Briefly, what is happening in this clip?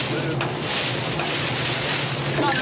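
A plastic trash bag rustling and crinkling again and again as it is handled and rummaged through, over a steady low hum.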